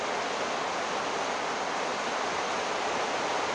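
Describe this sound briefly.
Torrential monsoon rain pouring down, a dense, steady rush of water with no let-up.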